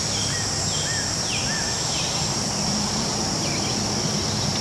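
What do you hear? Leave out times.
Late-summer insect chorus of crickets and katydids.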